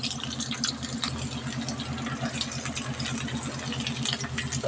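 A small engine running steadily in the background with a fast low chugging, about ten beats a second. Over it, fainter sizzling and ticking of onion and green chillies frying in oil in a metal kadai.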